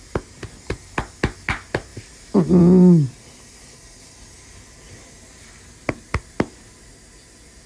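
A run of sharp clicks, then a short, low groan lasting under a second that drops in pitch at its end, then three more clicks.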